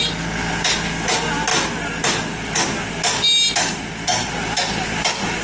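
Yanmar combine harvester's diesel engine running steadily under a series of sharp metallic knocks, roughly two a second, a couple of them ringing briefly.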